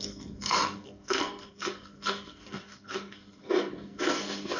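A person biting into a raw red radish and chewing it, with crisp crunches about twice a second.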